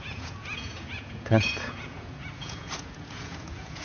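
A bird calling: a run of short, arched notes, about four a second, through the first second and a half, then a few more scattered calls.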